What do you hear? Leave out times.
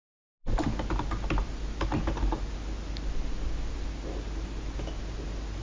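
Typing on a computer keyboard.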